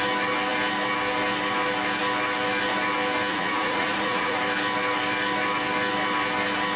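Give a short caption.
Bosch stand mixer's motor running steadily as its dough hook kneads cake batter in the bowl, a constant humming drone.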